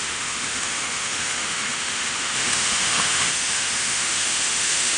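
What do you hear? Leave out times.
N-gauge model trains running on their track: a steady hiss from the wheels and small motors.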